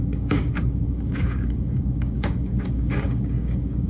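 Plastic Snap Circuits pieces being pressed together by hand: one sharp snap about half a second in, then a fainter click about two seconds later, over a low steady room hum.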